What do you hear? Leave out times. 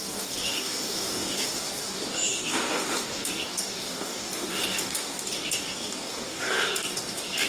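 Outdoor ambience of insects.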